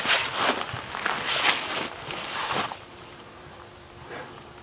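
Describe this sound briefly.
Footsteps crunching through brush and forest undergrowth in two stretches, with a pause and a single knock between them.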